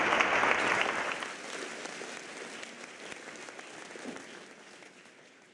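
A large audience applauding, loud at first, then dying away gradually from about one and a half seconds in until it has nearly faded out near the end.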